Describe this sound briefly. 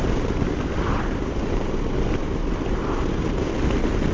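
Motorcycle under way at a steady cruising speed, picked up by a camera mounted on the bike: engine drone and wind rush blend into a loud, even low rumble with no change in speed.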